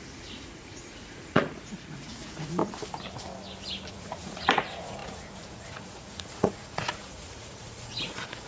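About six short, sharp clicks and knocks, spaced irregularly, as apples and apple slices are handled over a plastic bowl and metal basin while being threaded onto string for drying. A faint, steady low hum runs underneath.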